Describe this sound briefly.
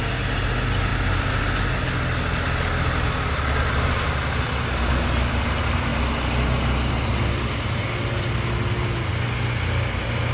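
Tractor diesel engine running at a steady, unchanging speed, with a constant thin high tone above it.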